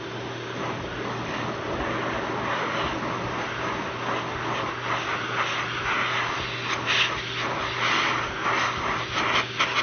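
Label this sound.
pet dryer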